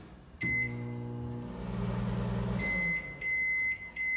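Brastemp microwave oven starting with a short beep and humming steadily as it runs for about two seconds. It then stops and sounds its end-of-cycle alert, three long, evenly spaced high beeps.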